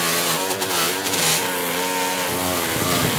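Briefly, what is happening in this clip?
Irregular hand-scraping strokes across a weathered wood slab.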